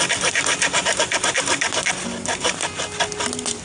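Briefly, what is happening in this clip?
Small hand saw cutting a notch into a wooden stick.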